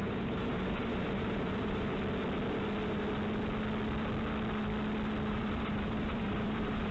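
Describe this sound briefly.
JJRC H8C quadcopter's motors and propellers droning in flight, heard close up through the drone's own onboard camera microphone.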